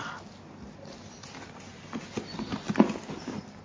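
Hands handling a cardboard box: a run of short knocks and taps in the second half, the sharpest about three seconds in.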